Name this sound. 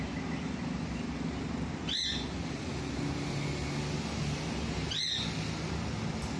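parakeet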